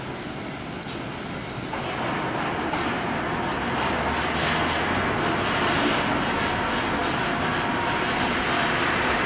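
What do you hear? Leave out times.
Loud, steady outdoor background noise.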